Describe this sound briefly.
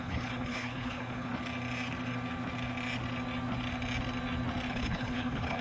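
MendelMax 3D printer's stepper motors running as it prints, a steady hum and whir.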